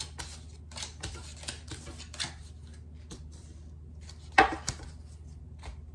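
Tarot cards being handled on a desk: scattered light clicks and rustles, with one sharp knock a little past halfway, over a low steady hum.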